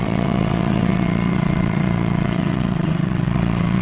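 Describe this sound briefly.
Small motorcycle engine running steadily while riding along a rough dirt road.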